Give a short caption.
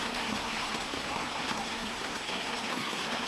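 Small spring trickling and splashing steadily down over rocks in a shallow mountain runnel.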